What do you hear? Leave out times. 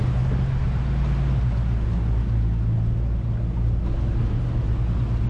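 Boat engine running steadily with a low hum, under wind buffeting the microphone and the rush of sea water.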